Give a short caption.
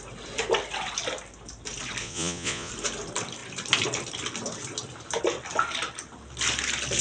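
Water scooped up with a plastic jug and poured over the lid and into the tub of a twin-tub washing machine, splashing in repeated, irregular pours.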